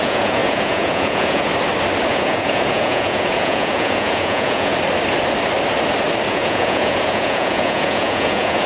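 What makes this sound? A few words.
rain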